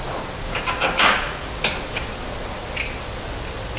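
Sharp metallic clicks and clinks as a piston and connecting rod assembly is handled on a workbench during engine assembly. The loudest clink comes a little over a second in, with a few lighter ticks scattered after it.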